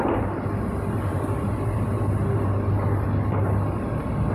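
PET preform injection molding machine and its take-out robot arm running: a steady machine hum with two sharp clacks, one just after the start and one about three and a half seconds in.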